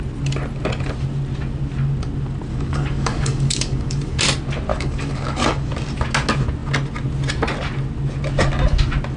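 Cardboard retail box being cut and opened by hand: scattered clicks, scrapes and rustles of paperboard over a steady low hum.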